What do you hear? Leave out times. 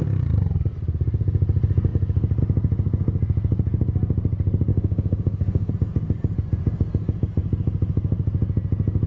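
Motorcycle engine idling through a dual-tip stainless aftermarket exhaust (a Razer copy) with an even, steady pulse.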